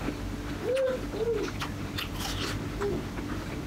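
An apple being chewed with the mouth close to the microphone: scattered crisp crunches and wet clicks, with a few short low hums about a second in, just after, and near three seconds.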